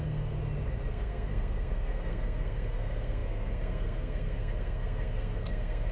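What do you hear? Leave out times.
Semi truck's diesel engine running under load, heard from inside the cab as the truck drives slowly through town.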